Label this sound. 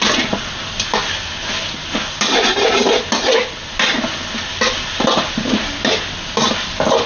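wok stir-fry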